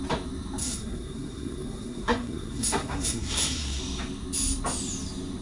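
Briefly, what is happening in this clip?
Inside the cab of an NS SGMM Sprinter electric train.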